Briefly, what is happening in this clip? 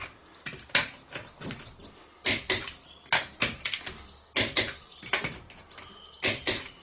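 Click-type torque wrench on car wheel nuts, tightening them to 105 newton metres.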